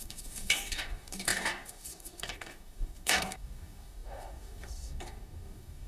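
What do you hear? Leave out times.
Metal samovar parts clinking and clanking as they are handled and fitted together: lid, chimney pipe and body knocking against one another.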